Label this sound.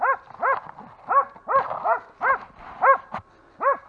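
dog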